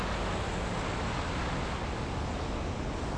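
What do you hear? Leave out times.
A car driving on a wet, slushy road, heard through a camera mounted outside the car: steady tyre hiss and road rumble with wind buffeting the microphone.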